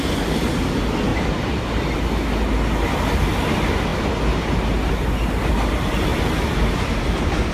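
Electric regional passenger train running past on a steel truss railway bridge: a loud, steady rumble of wheels on rails.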